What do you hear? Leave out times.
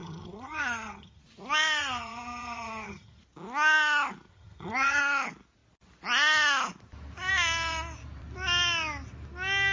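Siamese cat meowing over and over, loud yowling calls that rise and fall in pitch, one after another with short gaps, several drawn out into longer wails.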